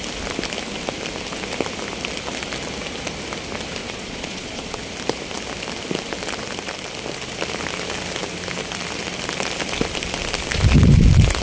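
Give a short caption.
Steady rain falling on a surface, a dense patter of small drop ticks.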